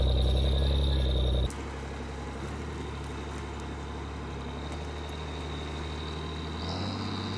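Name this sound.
skidder engine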